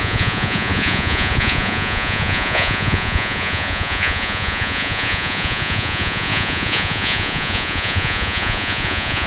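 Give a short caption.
Hail falling on a lawn and patio: a steady hiss of the storm with many sharp clicks of individual hailstones striking.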